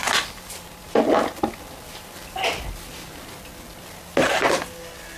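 Long-nose pliers and steel pistol parts clinking and knocking against a glass tank of rust remover as the parts are lifted out, in about five short bursts of clatter, the loudest near the end.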